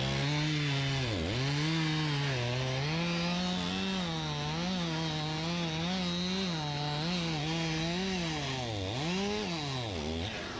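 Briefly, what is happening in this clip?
Two-stroke chainsaw cutting walnut limbs.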